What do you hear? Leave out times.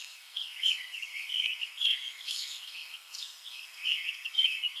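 Small birds chirping and twittering, many short high calls one after another, thin with no low end.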